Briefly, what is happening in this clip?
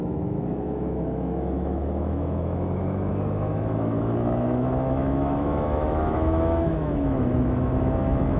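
Yamaha sport motorcycle's engine accelerating hard through the gears.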